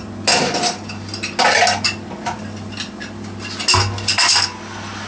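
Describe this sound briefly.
Stainless steel Cornelius keg and its metal lid and fittings clinking and knocking as they are handled and the keg is lifted and tipped over: a handful of separate clanks.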